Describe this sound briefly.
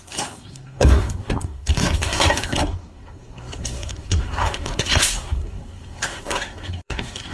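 Many irregularly spaced knocks and clunks, like objects being handled and set down, over a faint steady hum.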